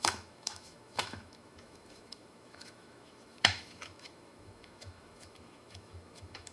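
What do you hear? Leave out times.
Sharp clicks and crackles of a thin plastic dessert cup and its foil lid being handled and pressed down, coming singly with pauses between.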